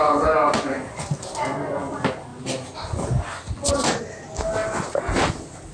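A short voice-like sound in the first second, then faint scattered knocks and rustling from a hand-held phone being moved about, with a sharper knock about five and a half seconds in.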